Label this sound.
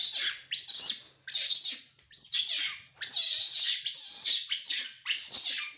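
monkey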